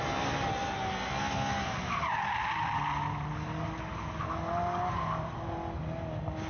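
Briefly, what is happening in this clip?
Subaru Impreza GC8 competition car's flat-four engine revving hard up and down over and over as it is driven flat out through tight turns, with tyres squealing and skidding on tarmac.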